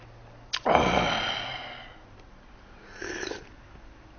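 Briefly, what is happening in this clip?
A man slurping hot broth from a ladle, with bursts of sucking and breathy exhales.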